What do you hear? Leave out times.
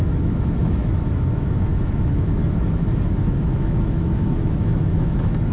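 Steady, loud cabin noise of a Boeing 777-200ER airliner: a low jet-engine and airflow rumble with an even droning hum that holds unchanged throughout.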